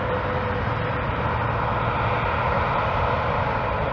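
Jet engines of a Boeing 787-9 airliner running steadily as it rolls along the ground: a continuous rumble and hiss, with a high whine that fades out about a second in.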